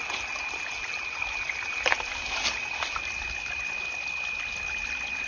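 Small water trickling over rocks and wet ground, with a few sharp clicks of small stones being knocked together as they are handled. A steady high-pitched whine runs throughout.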